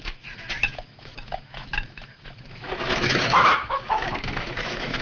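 Chicken clucking among scattered clicks and knocks, then about three seconds in a loud, noisy rush that eases into a steadier rush.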